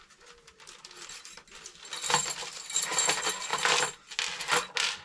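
Small metal fittings, screws and brackets, clinking and clattering against each other as they are handled, with a busy run of sharp clinks from about two to five seconds in.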